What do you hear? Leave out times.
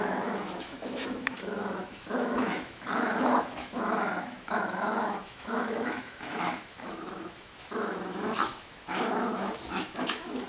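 West Highland white terrier puppies, about six weeks old, growling in short repeated bursts as they play-fight.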